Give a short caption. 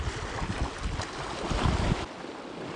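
Sea waves washing over shore rocks, with wind rumbling on the microphone.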